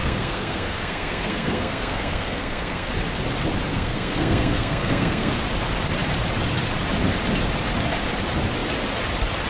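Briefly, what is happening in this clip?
Heavy rain falling steadily on leaves and surfaces, an even hiss.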